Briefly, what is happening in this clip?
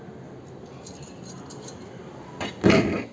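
Stacked pink and gold bangles clinking and jangling as the wearer moves her arms.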